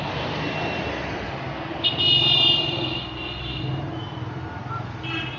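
Steady roadside traffic noise with engines running. A vehicle horn sounds for about a second around two seconds in.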